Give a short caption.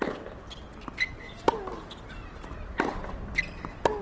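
Tennis ball being hit back and forth in a long hard-court rally.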